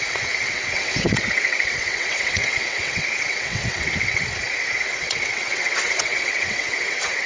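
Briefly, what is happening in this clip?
A steady, faint chorus of insects, a high trilling buzz.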